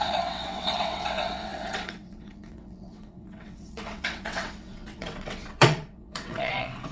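Battery-powered toy train's motor and gears whirring while it is held, stopping about two seconds in. Then light handling clicks, and a sharp plastic knock about five and a half seconds in as a plastic toy is set down on the table.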